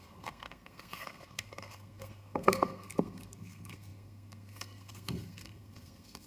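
Paper and cardboard packaging rustling and crinkling as the insert and paper packet of an iPhone 11 box are handled, with scattered light clicks and a brief cluster of sharper crackles about two and a half seconds in.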